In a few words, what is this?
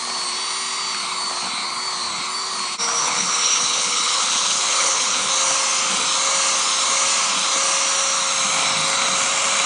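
hand mixer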